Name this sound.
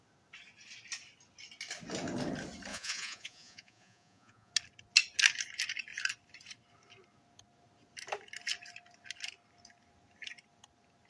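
toy train wagon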